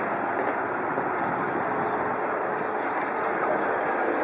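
Short-course RC trucks racing on a dirt track: a steady whir of motors, gears and tyres on dirt. A thin, high wavering motor whine comes in about three and a half seconds in.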